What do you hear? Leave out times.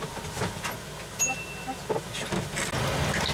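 Karaage chicken deep-frying in hot olive oil: scattered crackles and pops.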